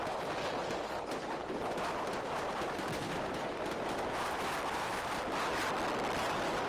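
Fireworks display going off in a rapid, unbroken barrage: a loud, dense run of crackling pops and bangs from aerial shells and fountains.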